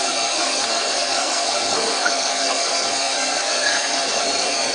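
CNC lathe taking a facing cut: the spindle is running and the turning tool, fed by the manual handwheel, cuts across the end face of the bar stock. It makes a steady machining noise with no breaks.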